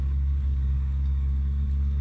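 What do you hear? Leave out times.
Diesel engine of a 1988 Caterpillar D4C bulldozer running steadily under load as it works shale gravel.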